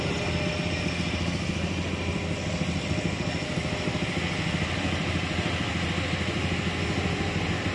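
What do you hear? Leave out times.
Light truck's diesel engine running steadily as the loaded truck creeps down a steep, rough dirt slope.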